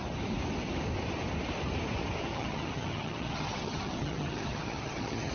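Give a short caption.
Small waves breaking and washing up a sand-and-pebble beach.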